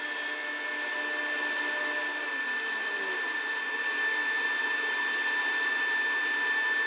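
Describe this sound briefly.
Powermatic table saw running steadily with a high whine over a steady rushing noise.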